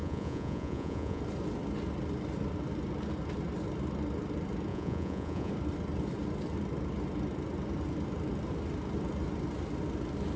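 A steady low machine hum with a faint hiss, unchanging throughout.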